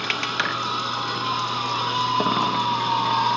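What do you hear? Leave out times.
A few light clicks of a marble dropping through the pegs of a wooden Plinko board, over a steady high whine that sags slightly in pitch and a low hum.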